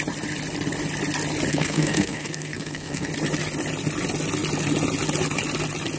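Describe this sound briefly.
Water pouring from a standpipe spout in a steady stream into a plastic bucket, splashing into the water as the bucket fills.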